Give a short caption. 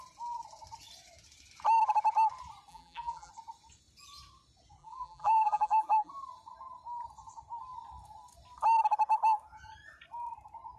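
Zebra dove (perkutut) cooing without a break.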